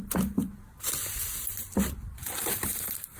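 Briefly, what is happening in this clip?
Hands stretching and kneading slime.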